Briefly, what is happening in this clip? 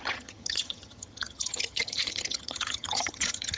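A person chewing and biting food close to the microphones: a continuous run of irregular crunchy bites and wet mouth clicks and smacks.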